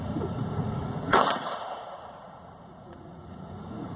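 A single shot from a Defenzia M09 less-lethal pistol firing a rubber impact round, about a third of the way in, with a short ringing tail. Soon after, the sound drops out almost completely for over a second.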